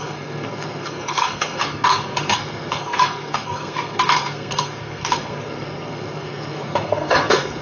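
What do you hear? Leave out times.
Metal spoon clinking and scraping against a serving plate and glass bowls as jelly pieces are spooned out.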